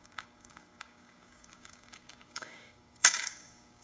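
Dried beans rattling and clicking in a plastic tub as a hand with tweezers digs through them for buttons. A series of small light clicks, then one much louder sharp clack a little after three seconds in.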